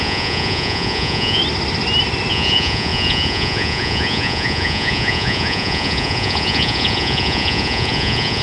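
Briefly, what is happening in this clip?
A steady high-pitched insect drone over a low, even rushing noise.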